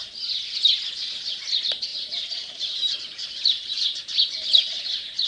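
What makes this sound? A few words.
birds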